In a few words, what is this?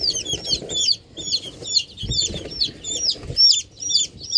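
chick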